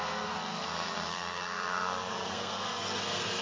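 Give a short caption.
A pack of racing motorcycles riding through a series of bends, several overlapping engine notes rising and falling as the riders rev through the corners.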